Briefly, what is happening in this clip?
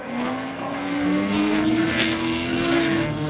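BMW E36 drift car engines revving hard, their pitch repeatedly climbing and falling through the drift, with tyres screeching.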